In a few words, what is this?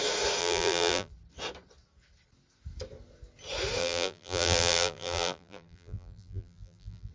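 cordless drill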